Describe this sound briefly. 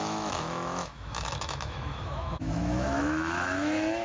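Performance car engines accelerating hard past the camera, several cars in turn. The pitch climbs through each gear and drops sharply at each upshift.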